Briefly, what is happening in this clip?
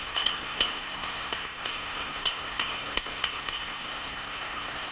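Chicken masala frying in oil in a wok, a steady sizzle.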